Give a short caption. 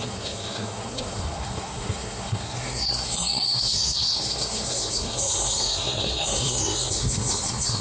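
Birds chirping and singing, with many quick calls and trills.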